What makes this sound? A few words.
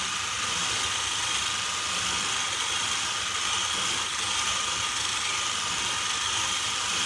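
hand mixer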